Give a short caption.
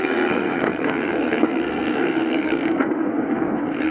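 Wind and tyre rush of a bicycle being ridden, heard on a bike-mounted action camera: a steady, noisy rumble with scattered clicks and knocks.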